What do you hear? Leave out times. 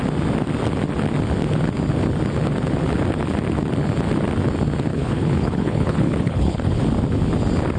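DJI F550 hexacopter's six motors and freshly balanced propellers running steadily in flight, heard from the GoPro on its frame, with wind rushing on the microphone.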